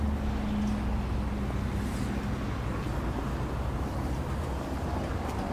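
2017 Škoda Octavia's 1.6 MPI four-cylinder petrol engine idling steadily, heard from behind the car as a low, even hum; the hum weakens about halfway through.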